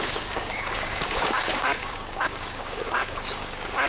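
Ducks fighting in the water: steady splashing with several short quacks about a second apart.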